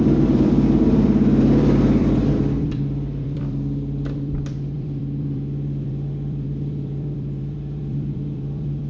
Sound effects > Other mechanisms, engines, machines
20250511 1622 waching machine noise phone microphone
waching machine noise